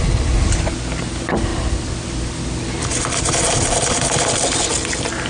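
Toothbrush scrubbing a plastic differential case of an RC truck, with rapid scratchy strokes starting about halfway through. Before that there is quiet handling with a single click.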